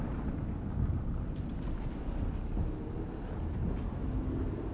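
Wind buffeting the camera's microphone: a loud, steady rumbling noise that gusts up and down, heaviest in the low end.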